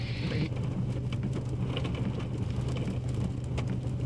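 Heavy rain and hail coming down in a severe storm, a steady wash of noise with scattered sharp ticks of stones striking, over a constant low hum. A higher hiss cuts off about half a second in.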